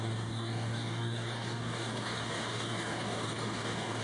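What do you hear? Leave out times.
Inside a car driving through heavy rain: a steady low drone of engine and road noise under an even hiss of rain and spray from the wet road.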